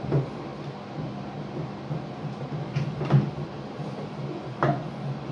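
Cloth wiping the front of a stainless steel microwave, with a few short knocks and clicks of the hand against the casing and door, the sharpest about four and a half seconds in, over a steady low hum.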